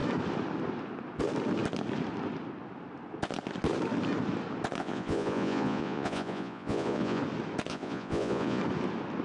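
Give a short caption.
A 25-shot 1.3G Thunder King repeater cake firing.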